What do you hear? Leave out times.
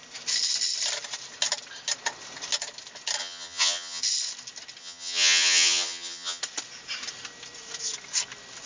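Steel hoist chains clinking and jangling.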